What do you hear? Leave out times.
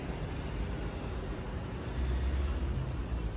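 Road traffic noise.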